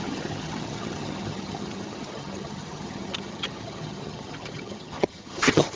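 Shallow mountain stream running over rocks as hiking boots step through it, with a couple of faint clicks. About five seconds in it gives way to loud, irregular crunching footsteps on old snow.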